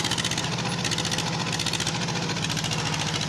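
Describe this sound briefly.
Deutz D3006 tractor's two-cylinder air-cooled diesel engine running steadily while the tractor drives along, heard from the driver's seat.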